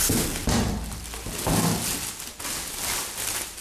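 Clear plastic wrapping bag crinkling and rustling as it is handled, with a few light knocks in the first couple of seconds.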